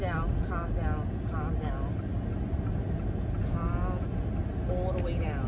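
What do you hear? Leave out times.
Steady low rumble of a car being driven, heard inside the cabin.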